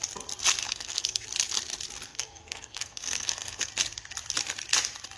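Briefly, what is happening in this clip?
Foil trading-card pack wrapper crinkling and rustling as hands work the pack open and pull the cards out, in an irregular run of crackles.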